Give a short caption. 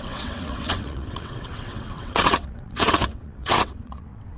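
Cordless drill/driver driving screws into a metal gate-latch cover on a wooden post.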